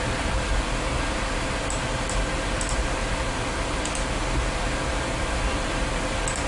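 Computer mouse clicking a few times, sharp single clicks and quick pairs, over a steady low hum of room noise.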